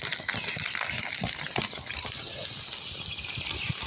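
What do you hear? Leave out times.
Small open fire of dry twigs and brush crackling, with irregular sharp pops, a few of them louder, over a faint steady hiss from eggs frying in a pan set on the flames.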